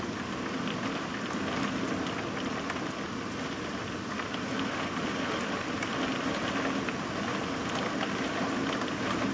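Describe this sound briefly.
Heavy rain falling steadily in a thunderstorm.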